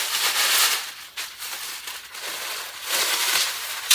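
Paper wrapping rustling and crinkling as a wig is unwrapped and lifted out, in two spells: one in the first second and another shorter one about three seconds in.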